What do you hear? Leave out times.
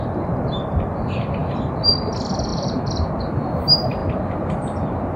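Male Daurian redstart calling.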